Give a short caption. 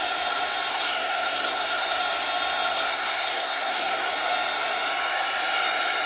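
Small handheld craft heat-tool dryer blowing steadily over wet acrylic paint: a constant rush of air with a steady motor whine.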